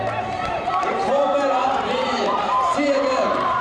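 Indistinct talking: voices speaking without clear words, at a steady level.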